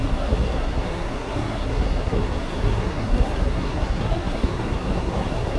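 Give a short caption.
Ocean surf rushing steadily with wind buffeting the microphone.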